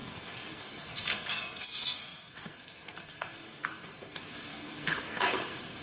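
Metal tools and parts being handled: a loud rattling clatter with a brief ringing clink about a second in, then a few light clicks and another knock near the end.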